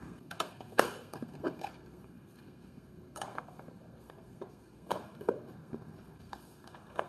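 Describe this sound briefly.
Plastic lids being set onto and pressed down on plastic food storage containers: a dozen or so sharp, scattered clicks and taps of plastic on plastic.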